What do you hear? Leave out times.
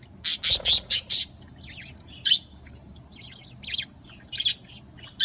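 Budgerigars chirping.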